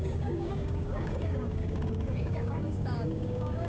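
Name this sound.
bus engine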